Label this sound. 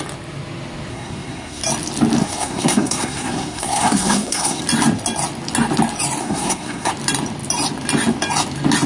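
spoon stirring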